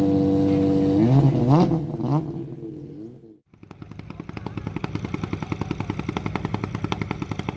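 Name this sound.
rally car engine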